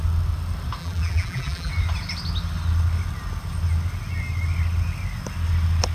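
Birds chirping in short gliding calls over a low, uneven rumble, with two sharp clicks near the end.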